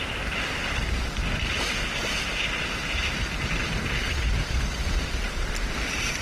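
Wind buffeting the microphone in gusts aboard a Lightning sailboat under sail, over an even hiss of water moving along the hull.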